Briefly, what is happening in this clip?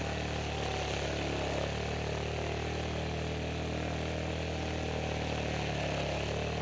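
Yamaha Grizzly 450 ATV's single-cylinder engine running under load as it pushes through mud and water, its pitch rising and falling with the throttle.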